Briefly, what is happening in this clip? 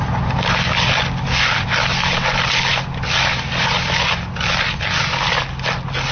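Gloved hand stirring small seeds into sand in a plastic basin.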